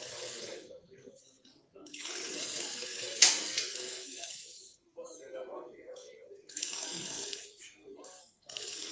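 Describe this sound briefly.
People talking.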